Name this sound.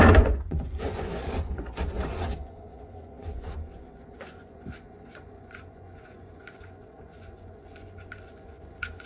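oil dripping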